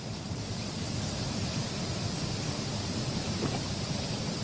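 Steady outdoor background hiss, like wind on the microphone, with one faint click a little before the end.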